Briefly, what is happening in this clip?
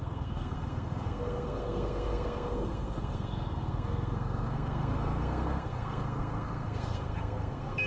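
Yamaha MT-15's single-cylinder engine running at low speed in heavy traffic, a steady low rumble. Vehicle horns toot around it.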